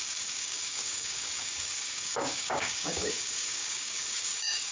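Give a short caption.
Fried potatoes with bacon and onion sizzling steadily in a cast-iron skillet, frying in butter. A metal spatula scrapes and clinks against the pan now and then as they are stirred and dished out.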